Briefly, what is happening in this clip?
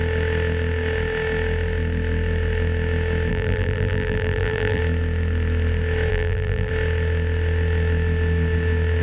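Align T-Rex 550 electric RC helicopter heard from on board while hovering inverted: a steady whine from the electric motor and drive, over a strong low drone.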